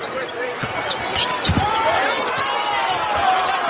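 A basketball being dribbled on a hardwood court, a couple of bounces standing out, with sneakers squeaking in short gliding chirps during the second half, over the background noise of an arena.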